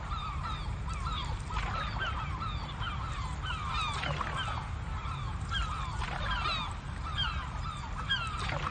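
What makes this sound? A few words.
bird flock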